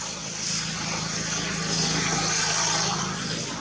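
A passing engine: a steady low hum that grows louder to a peak a little past halfway, then fades.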